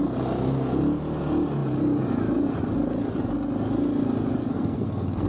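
Honda TRX350 FourTrax quad's single-cylinder four-stroke engine running under load, its pitch rising and falling with the throttle as the ATV crawls over rough logging slash.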